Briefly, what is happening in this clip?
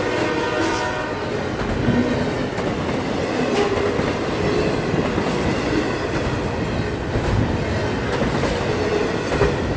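A CSX freight train's diesel locomotives sound a multi-chime air horn in long blasts as they approach a level crossing, the grade-crossing warning, over a low diesel engine drone.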